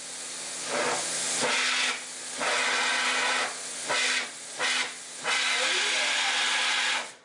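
RhinoSpray 1500A heavy-duty pressure washer spraying a water jet onto a screen-printing screen: a loud, even hiss of water with a steady pump hum beneath. It swells and dips as the jet sweeps, then cuts off about six and a half seconds in when the spraying stops.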